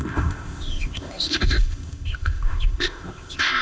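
Backyard chickens calling: a loud, rough squawk about one and a half seconds in and a shorter, nasal squawk near the end, with scattered high chirps between.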